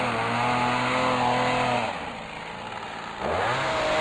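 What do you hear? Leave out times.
Two-stroke chainsaw running at high revs while cutting into a squared log. It drops back toward idle a few times and revs up again.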